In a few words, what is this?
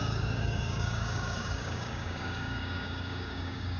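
aircraft avionics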